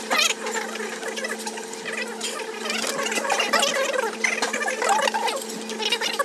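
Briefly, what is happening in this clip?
Restaurant table sounds of a meal: scattered small clicks and taps of chopsticks against a lacquered bowl and dishes, with faint voices of other diners, over a steady low hum.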